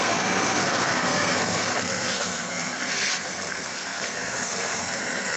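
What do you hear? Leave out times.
Electric bicycle's 24-volt 250-watt DC conversion motor running, whirring as it drives the chain and rear wheel, with chain rattle.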